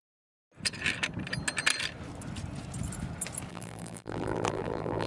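Metal tags on a Siberian husky's collar jingling as the dog comes right up to the microphone, starting about a second in, followed by a steady rush of wind noise on the microphone.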